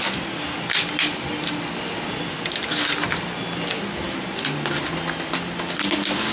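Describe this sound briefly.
Sheet of printer paper being handled and creased by hand: scattered soft rustles, taps and crinkles.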